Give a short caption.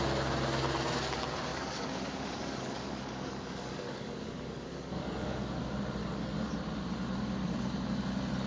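Helicopter flying overhead, its rotor thrum steady and loud. It swells, eases off a little.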